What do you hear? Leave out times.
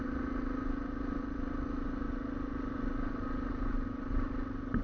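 Suzuki DR650's single-cylinder four-stroke engine running under way on a gravel track.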